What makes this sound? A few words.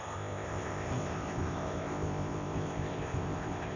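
bath tap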